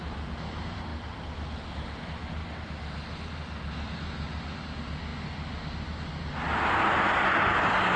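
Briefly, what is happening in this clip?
Heavy diesel machinery running with a steady low hum.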